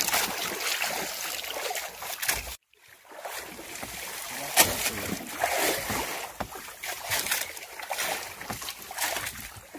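Sea water slapping and splashing against the hull and bamboo outrigger of a small wooden outrigger boat, in an irregular run of small splashes over a steady wash. The sound cuts out completely for about half a second a little after two and a half seconds in.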